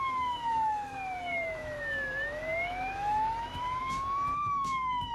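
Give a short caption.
Fire truck siren wailing.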